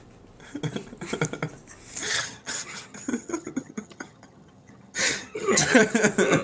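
People laughing: short bursts of giggling and breathy chuckles, breaking into the longest and loudest stretch of laughter about five seconds in.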